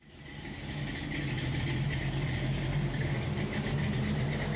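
Vehicle engine idling steadily, fading in just after the start.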